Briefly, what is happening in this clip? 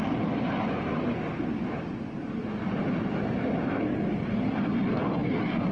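Aircraft flying over an air show.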